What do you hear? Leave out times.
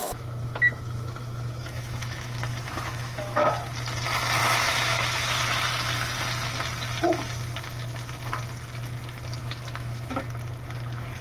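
Slices of jalapeño SPAM sizzling in a cast-iron skillet on low heat, with a few sharp clicks of a fork against the pan as the slices are turned over.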